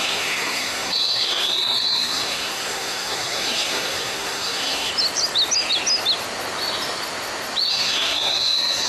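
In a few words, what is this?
bird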